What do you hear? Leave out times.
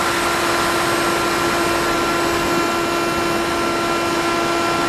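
Battery-powered electric motor and propeller of a Miniracewing FPV flying wing in flight, picked up by its onboard camera: a steady whine at an even pitch over a rushing hiss.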